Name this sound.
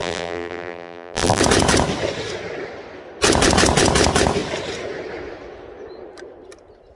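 rifle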